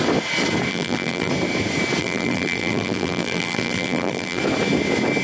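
Airbus A320 jet engines running, a steady high whine over a dense, fluttering rumble.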